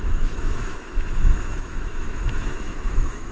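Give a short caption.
Wind buffeting the microphone on an exposed hillside.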